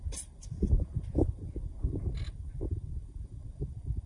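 Low rumble of wind on the microphone, with a few short rustles and clicks of stiff playing cards being rearranged in the hand.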